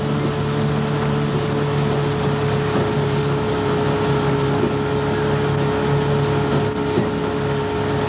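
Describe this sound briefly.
Engine of a coaching launch running at a steady speed, its pitch holding level throughout.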